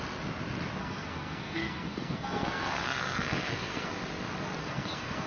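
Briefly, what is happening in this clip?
Engine of a radio-controlled Yak-54 model aeroplane droning steadily in flight, under a heavy rumble of wind on the microphone.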